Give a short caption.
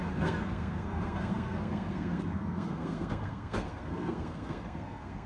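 Vintage tram running along its track: a steady rumble with sharp clicks as the wheels pass over rail joints.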